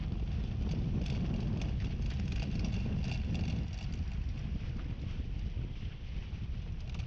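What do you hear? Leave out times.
Strong wind buffeting the camera microphone, mixed with water rushing and spraying off the hull of a Hobie 16 catamaran sailing fast.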